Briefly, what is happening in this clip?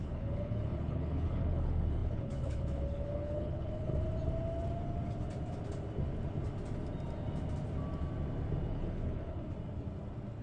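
Isuzu Erga CNG city bus heard from inside the passenger cabin as it pulls away and accelerates.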